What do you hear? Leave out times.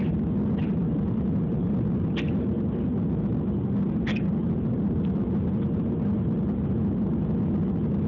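Steady drone of an airliner cabin on approach to landing: engine and airflow noise with a thin, constant hum.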